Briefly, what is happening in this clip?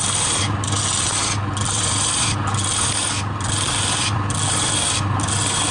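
Wood lathe running with a steady low hum while a hand-held turning chisel scrapes and cuts into the spinning wooden cylinder.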